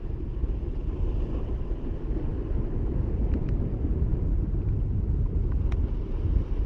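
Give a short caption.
Wind buffeting the microphone over waves breaking and washing against jetty rocks, a steady rushing that dips briefly now and then.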